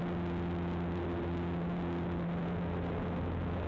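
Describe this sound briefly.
Model airplane's motor and propeller droning steadily, heard from the onboard camera and mixed with rushing wind.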